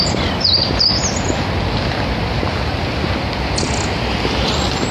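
Small birds calling with short, high chirps and whistles, several in the first second and a half and a couple more near the end, over steady outdoor background noise.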